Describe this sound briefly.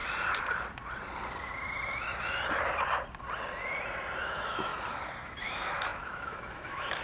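GP Toys Rider 5, a 1:16 four-wheel-drive battery-electric RC car, driving on asphalt: its motor and gears whine, rising and falling in pitch again and again as the throttle is worked, with the tyres running over the pavement and a few short clicks.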